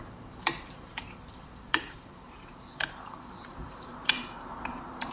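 Spoon clinking and knocking against a glass mixing bowl while prawns are stirred through thick batter: sharp, irregular clicks about once a second.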